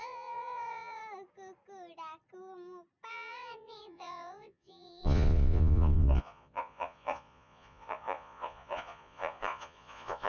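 A high-pitched comic voice sings in short phrases. A little over four and a half seconds in, a loud boom lasting about a second cuts it off, and a quick run of short sharp sounds follows.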